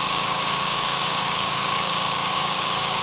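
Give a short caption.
Troy-Bilt 2200 psi gas pressure washer running steadily, its engine under the hiss of the water jet from an oscillating tip blasting concrete.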